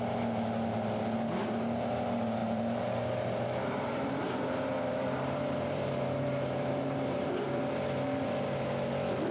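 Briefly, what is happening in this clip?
Lifted Dodge Ram pickup on tall mud tyres working through deep mud: its engine runs loud and steady at high revs under load, with the tyres churning mud and water.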